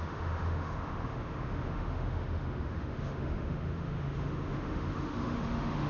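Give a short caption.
Road traffic: steady engine and tyre noise of cars.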